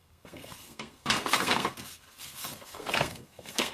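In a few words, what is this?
paper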